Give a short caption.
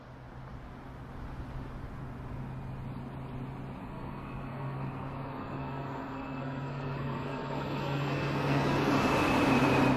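Busy city road traffic.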